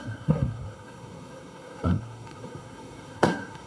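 A few scattered knocks and clinks, about four, over a faint steady hum.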